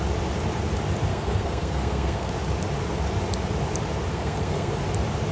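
Wood fire burning with a steady hiss, and a few sharp crackles and pops from the logs around the middle.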